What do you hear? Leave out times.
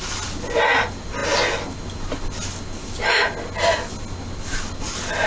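A person breathing hard during a workout.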